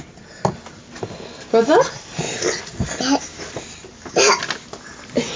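Speech: short spoken words and a laugh in a small room, with brief vocal noises between them.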